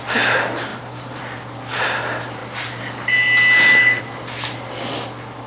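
A person breathing hard under exertion during a set of dumbbell lateral raises, with sharp breaths about every second or two. About three seconds in, a steady high-pitched beep lasts about a second and is the loudest sound.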